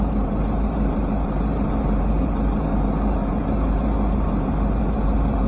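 Vehicle engine idling with a steady low hum.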